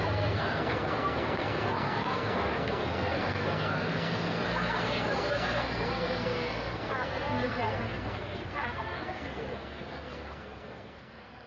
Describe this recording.
At the Plaza de la Encarnation in the evening. The souns atmospher of people sitting and talking on the stairs of the architecture. international city sounds - topographic field recordings and social ambiences